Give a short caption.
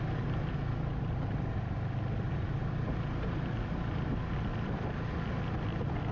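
Ski-Doo Expedition SE snowmobile running at a steady cruise, heard from its own seat: a constant engine drone with track noise that holds level throughout.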